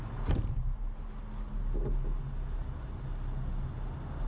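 Vehicle engine idling steadily, with a light metal click about half a second in as a wrench is fitted onto a tail-light bolt.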